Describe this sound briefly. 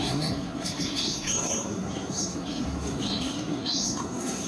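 Small aviary finches chirping: many short, high peeps and twitters, over a faint steady low hum.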